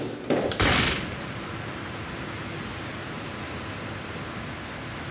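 A door slams shut about half a second in, after a couple of lighter knocks, then a steady hum of city traffic.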